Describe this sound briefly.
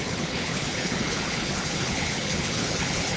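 Steady rush of a shallow stream flowing over rocks.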